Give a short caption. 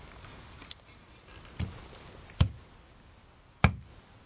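Dull axe chopping and splitting small upright pieces of fatwood (resin-soaked pine stump wood): a long series of sharp, irregularly spaced chops, sometimes two or three in quick succession.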